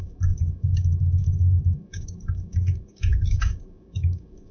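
Typing on a computer keyboard: irregular key clicks with dull thuds of the keystrokes, coming in short runs.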